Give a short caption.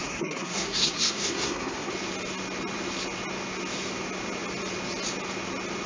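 Hands rubbing thick lotion into the skin.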